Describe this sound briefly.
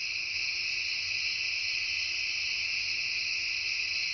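Steady chorus of crickets and other insects trilling continuously in several overlapping high-pitched layers.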